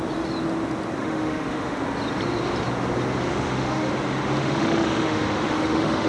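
Remote-control model fishing boat's motor running steadily, a hum that wavers slightly in pitch over a broad outdoor rumble.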